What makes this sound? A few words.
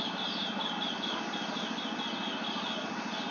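bird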